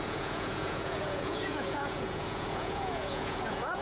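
Several people talking over one another, with a steady low hum underneath.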